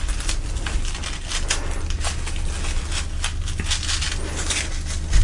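Thin paper wrapping being unwrapped by hand, crinkling and tearing in many small crackles, with a louder rustle near the end.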